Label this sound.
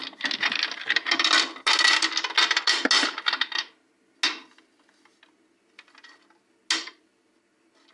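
clinking objects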